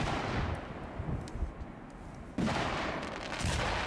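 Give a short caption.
Aerial fireworks bursting overhead.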